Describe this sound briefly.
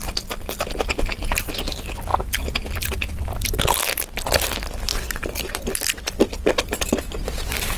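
Close-miked crunching and chewing of crisp deep-fried samosa pastry.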